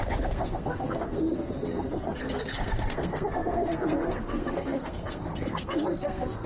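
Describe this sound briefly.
Pigeons cooing and calling in a wooden loft, with busy higher chirping calls mixed in and a few dull thumps spread through.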